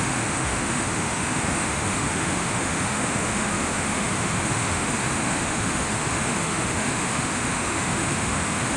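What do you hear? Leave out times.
Swollen mountain river rushing in whitewater over rocks and boulders.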